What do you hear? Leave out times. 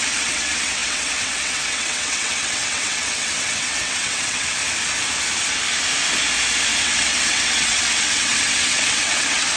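Large band sawmill running, its blade cutting lengthwise through a log on the carriage: a steady, unbroken mechanical noise with a strong hiss.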